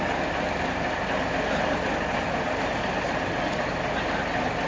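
Diesel engine of a heritage coach idling steadily, with an even low throb.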